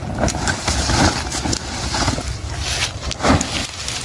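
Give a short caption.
Footsteps crunching and rustling through dry cut grass and weeds, in irregular crackles, with the clatter of wire-mesh cage traps being carried. A low steady rumble runs underneath.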